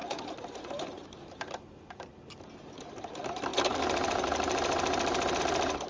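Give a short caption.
Juki domestic sewing machine stitching a seam in spurts: the motor winds up gradually.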